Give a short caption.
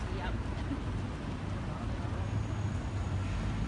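City street ambience: a steady rumble of road traffic.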